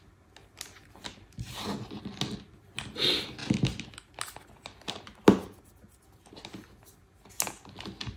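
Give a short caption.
Hands handling a small plastic controller and its charging cables: irregular rustling, soft knocks and a few sharp clicks.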